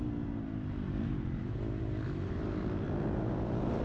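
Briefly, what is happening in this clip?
Dirt bike engine on a motocross track, its pitch rising and falling over and over as the rider opens and closes the throttle through the turns and straights.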